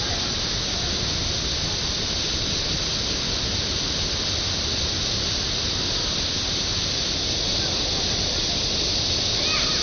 莒光公園, Zhongli Dist., Taoyuan City - Streams and cicadas
Streams and cicadas sound, in the park, Traffic sound
Zhongli District, Taoyuan City, Taiwan